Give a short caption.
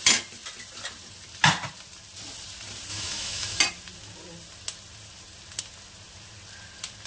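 Onions, garlic, chillies and curry leaves sizzling in hot oil in a metal kadai, being fried toward golden brown.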